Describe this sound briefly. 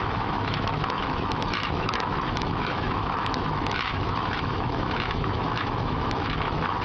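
1908 Peerless Model S steam traction engine running steadily.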